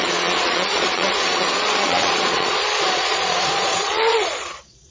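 A 24V cordless 6-inch mini chainsaw cutting through a thin tree trunk. Its electric motor whine wavers under load, rises briefly as the cut goes through about four seconds in, then winds down, and the sound cuts off about five seconds in.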